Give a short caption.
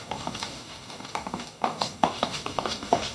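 Spoons stirring glue slime in plastic containers.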